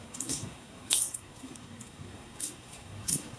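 Small packaging packet crinkling as fingers work at it, a handful of short, faint crackles at irregular moments.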